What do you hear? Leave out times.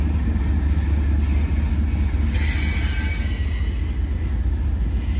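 A train rolling past close by: a steady, loud low rumble of wheels on rail.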